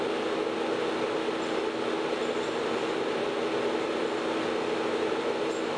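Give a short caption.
Industrial machinery running in a plant room: a loud, steady drone with a constant low hum.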